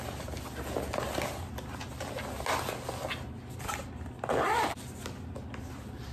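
Zipper on a folding solar panel's fabric carrying case being worked, with handling clicks and rustles. The loudest click comes a little under two and a half seconds in, and a half-second zip run about four seconds in.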